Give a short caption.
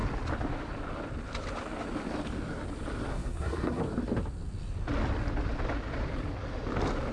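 Wind rushing over the microphone of a fast-ridden mountain bike, with its tyres rolling over a dirt trail and the frame and drivetrain of the Deviate Highlander trail bike rattling. The noise dips briefly several times along the way.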